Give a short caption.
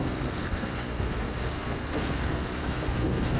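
Outboard motor of a coaching launch running steadily, with wind buffeting the microphone and water rushing past the hull.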